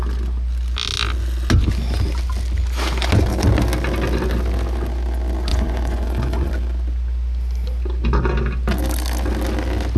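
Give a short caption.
PVC water pipe being cut and worked on by hand with a pipe cutter.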